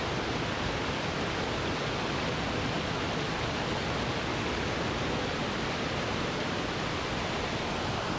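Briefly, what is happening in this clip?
Steady rushing of the Bâlea waterfall, a tall stepped mountain waterfall pouring over rock.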